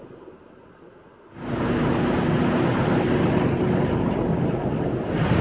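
A quiet start, then about one and a half seconds in, an abrupt cut to a passenger ferry's engine running steadily on an open deck, with wind on the microphone and rushing water.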